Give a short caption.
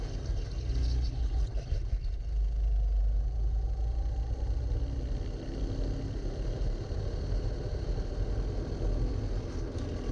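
Racing kart engine running at race pace, heard from on board, its pitch rising and falling as the kart brakes and accelerates through the corners, over a constant low rumble.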